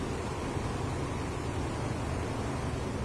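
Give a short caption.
Multi-head Richpeace embroidery machines running, a dense steady mechanical noise with a low hum underneath.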